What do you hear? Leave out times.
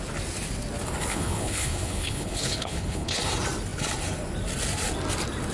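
Rustling and scattered light knocks and clicks as a plastic bag, a woven bag and a metal bowl are handled on grass.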